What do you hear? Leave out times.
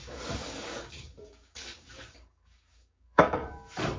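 Kitchen handling noises: a string of separate knocks and clatters of pots and dishes, with some rustling in between.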